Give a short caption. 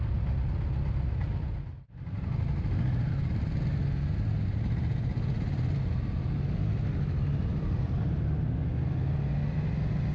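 Motorcycle engine running at road speed with a steady drone under a rush of wind noise.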